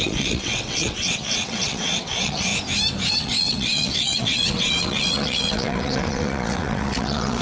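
A rapid, rhythmic high chirping call from an unseen small animal, about four pulses a second, growing louder and then stopping about five seconds in, over low wind rumble on the microphone.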